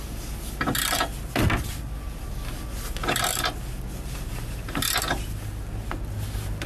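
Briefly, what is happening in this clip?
Hand ratchet with a 24 mm socket tightening the bolt of a steel anti-rattle hitch clamp.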